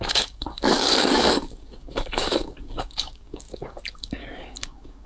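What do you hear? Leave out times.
Close-miked eating sounds.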